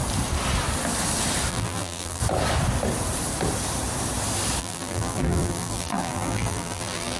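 Hose-fed car-wash brush scrubbing a car door, with water running from the brush in a steady hiss and a few short knocks as the brush head and handle bump the door.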